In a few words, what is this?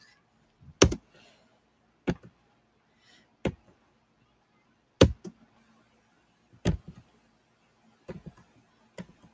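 computer clicks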